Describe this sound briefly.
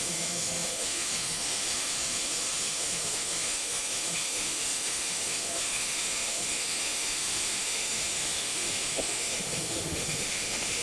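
Loaded coal wagons of a freight train rolling steadily past on the rails, the wheels giving a continuous high-pitched squeal over the rumble and rattle.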